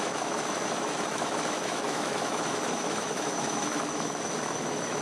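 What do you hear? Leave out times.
Volkswagen Golf running on a roller test stand, its tyres spinning on the steel rollers with a steady rumbling whir.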